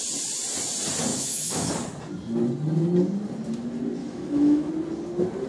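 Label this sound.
trolleybus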